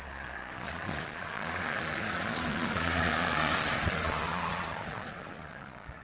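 A road vehicle passing by: its engine rumble and tyre hiss swell to a peak near the middle and fade away again.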